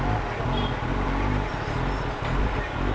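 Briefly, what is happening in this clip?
Kawasaki ZX-10R's inline-four engine running at a steady cruise, under a steady rush of wind and road noise.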